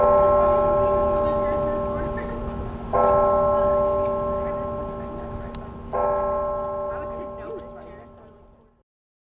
Muhlenberg College, West Chew Street, Allentown, PA, USA - Haas Bell Tower Outside of Egner Chapel
The 10AM bells ring from the Haas building. They can be heard outside the Egner Memorial Chapel during finals week at Muhlenberg College.
10 December 2014, 09:59